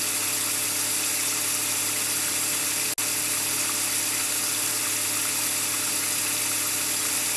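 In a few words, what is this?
hum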